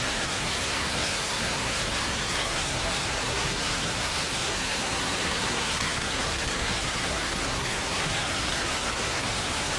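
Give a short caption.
Long strings of firecrackers going off nonstop, the bangs so rapid and close together that they blur into one loud, steady crackle.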